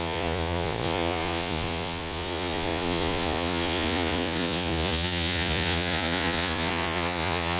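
Street traffic at an intersection: a steady rumble of car engines and tyres, swelling to a louder hiss of tyres about five seconds in as a car passes close.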